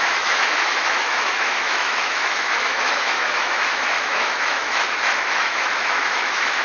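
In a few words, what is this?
applause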